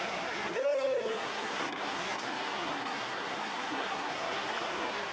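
Steady rushing noise, with one short hoot-like tone that rises and falls about a second in.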